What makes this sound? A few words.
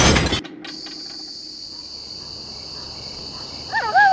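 wolf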